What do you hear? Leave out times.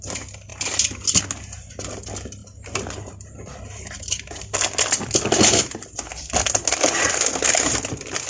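Cardboard parcel being opened by hand: packing tape scraped and torn away from the cardboard, with irregular clicks, rasps and rustles of cardboard and plastic.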